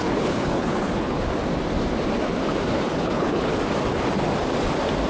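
Ocean surf washing in a steady, even rush, with wind buffeting the microphone.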